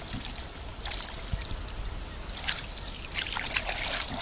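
Canoe paddle strokes in calm water, with water trickling and splashing off the paddle blade in several short splashes.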